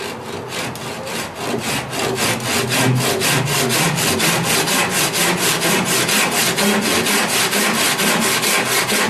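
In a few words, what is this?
hand saw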